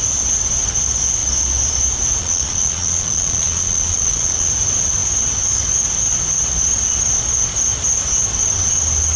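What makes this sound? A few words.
cricket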